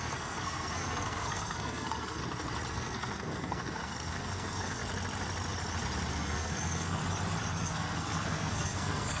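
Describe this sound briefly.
Many diesel tractor engines, crawler and wheeled tractors together, running steadily under load as they pull ploughs through the soil, a dense continuous engine noise.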